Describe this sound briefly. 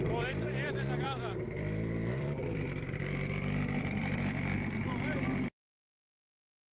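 Engine of a caged off-road race truck idling steadily close by, under talk.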